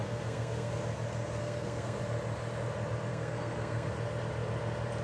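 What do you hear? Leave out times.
Engine of tree-service machinery running steadily at constant speed, a low even drone.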